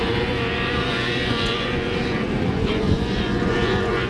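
Several off-road race buggy engines running hard around a dirt short-course track, their pitches overlapping and rising and falling.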